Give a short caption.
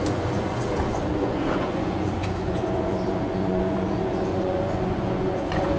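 Milkfish frying in oil under the glass lid of a skillet: a steady sizzle that turns louder and brighter.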